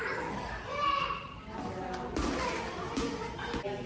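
Rubber playground ball bouncing on a hard tiled floor: a sharp thud about two and a half seconds in and a second, smaller one under a second later, over children's voices.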